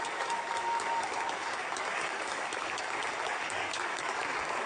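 Audience applauding, many hands clapping at once. A thin steady high tone fades out about a second in.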